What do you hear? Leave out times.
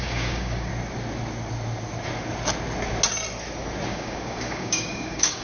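Metal clasps and fittings of firefighter turnout gear clinking as it is handled and pulled on.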